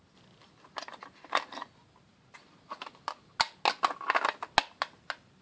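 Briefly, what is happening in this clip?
Hard plastic and steel clicking and clacking as a screwdriver handle, extension and small bits are handled in and pulled from the slots of a plastic bit case.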